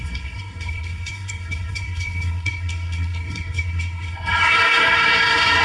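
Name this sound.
train horn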